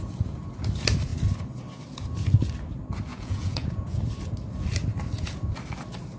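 Ringgit banknotes being counted by hand, flicked and rustled one after another, with a few sharp snaps of paper.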